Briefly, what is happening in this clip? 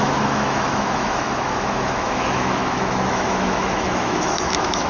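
Steady rushing background noise with a faint low hum, like road traffic or a running vehicle.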